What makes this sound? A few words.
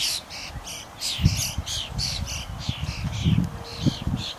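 bird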